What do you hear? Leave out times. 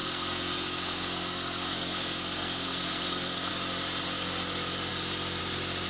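Electric feed pulverizer plant running steadily: the motor-driven grinder and its blower fan give a loud, even hum and whir with several steady tones.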